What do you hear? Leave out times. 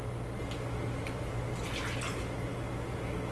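Breast milk poured from a plastic bottle into a plastic storage bag, with a few light clicks and crinkles from the bottle and bag, over a steady low hum.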